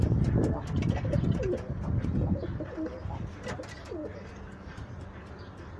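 Domestic pigeons cooing, several low, wavering coos overlapping in the first few seconds and dying away about four seconds in, with scattered sharp clicks.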